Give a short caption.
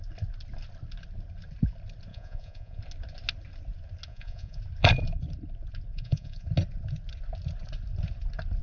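Underwater sound of a spearfishing dive.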